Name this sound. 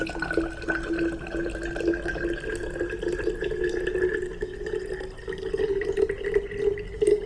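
pouring water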